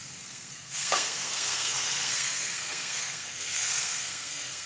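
Water poured into a kadhai of hot fried onion-tomato masala, hitting the hot oil with a loud sizzle and hiss that starts suddenly about a second in and goes on in swells. This is the stage where the fried masala is let down with water to make the gravy.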